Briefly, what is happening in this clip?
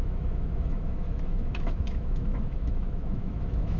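Steady low road rumble of a Renault Master camper van driving along the road, with scattered light clicks.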